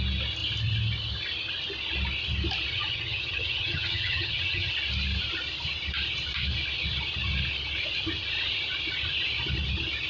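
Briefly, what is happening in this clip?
Close-up chewing and wet mouth sounds of a person eating mutton biryani by hand, with occasional sharp smacks and clicks.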